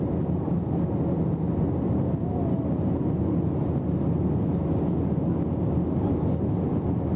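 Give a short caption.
Steady, loud roar of an Airbus A321's jet engines and rushing air, heard from inside the passenger cabin during the climb after takeoff.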